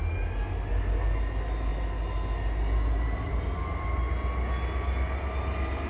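Red DSB class ME diesel locomotive running at the station with a steady low rumble, a thin whine slowly rising in pitch above it.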